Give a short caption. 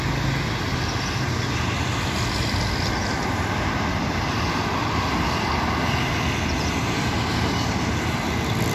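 Steady drone of motor-vehicle engines running at low revs.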